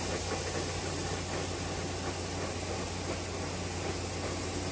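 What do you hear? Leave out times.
Kubota ER470 combine harvester's diesel engine running steadily while its unloading auger pours threshed rice into a grain bag; a steady low drone.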